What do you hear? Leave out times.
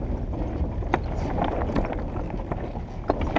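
Jeep Wrangler TJ crawling slowly over a rocky trail: a steady low engine and drivetrain rumble, broken by scattered knocks and clatter from the tires rolling over rocks and the body jolting.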